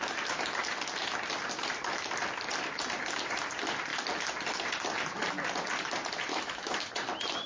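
Audience applauding, with a couple of short whistles among the clapping, one at the start and one near the end.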